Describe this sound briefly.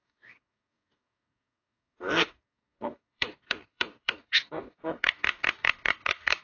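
Javan myna (jalak kebo) calling: a harsh squawk.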